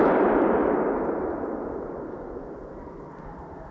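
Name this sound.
gunshot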